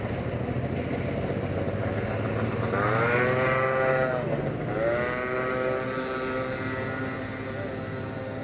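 Heavy diesel truck idling with a steady low hum. About two and a half seconds in, a loud pitched whine rises and falls. A second whine follows at once, drops and then holds steady for a couple of seconds before fading.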